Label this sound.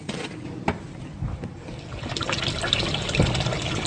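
water trickle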